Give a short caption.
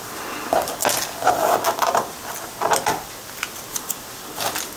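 Handling of punched cardstock pieces on a cutting mat: paper rustling and small taps and clicks, scattered and irregular.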